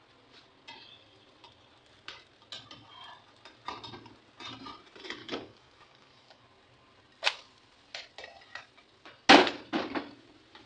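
A plastic slotted spatula knocking and scraping against a nonstick frying pan as an omelette fries, in scattered clicks and knocks. The loudest knocks come about seven and a half seconds in and again about nine and a half seconds in.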